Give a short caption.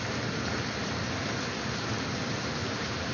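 Chicken breast, green bell pepper and onion sizzling in sesame oil in a pan.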